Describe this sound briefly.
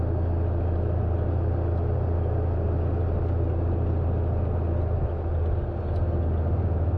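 John Deere 6930 tractor engine running steadily under load while pulling a cultivator, heard from the tractor as a loud, steady low drone.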